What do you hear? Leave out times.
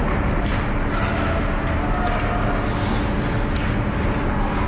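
Ice hockey play close to the goal.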